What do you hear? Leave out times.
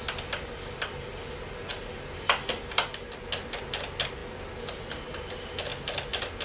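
Irregular small clicks and taps of hand tools and parts being worked on a Stihl MS 250 chainsaw, over a steady low hum.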